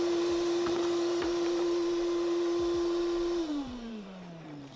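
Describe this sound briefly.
Shop vac switched on.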